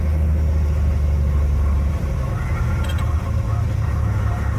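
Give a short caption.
Single-engine light aircraft's propeller engine heard from inside the cockpit, running steadily at low landing power.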